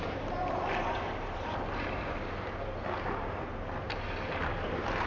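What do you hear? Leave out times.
Goalie's leg pads and skates scraping and sliding across rink ice during butterfly slides, with a few sharp knocks, over a steady low hum.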